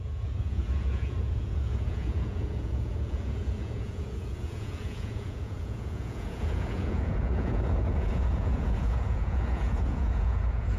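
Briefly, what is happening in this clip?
Kintetsu Osaka Line train passing along the station platform, wheels and motors running loud.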